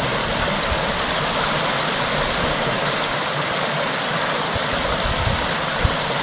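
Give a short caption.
Mountain stream running: a steady, even rush of flowing water.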